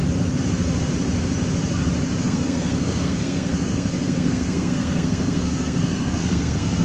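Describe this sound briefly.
Steady rushing outdoor background noise with a low, steady hum underneath; no distinct events stand out.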